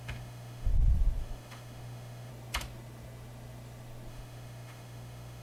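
A few separate computer keyboard keystrokes, single sharp clicks spaced well apart, as a number is entered at a prompt. There is a low thump about a second in, over a steady low hum.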